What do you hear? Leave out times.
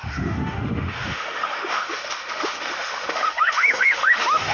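Splashing of a small child running through shallow sea water.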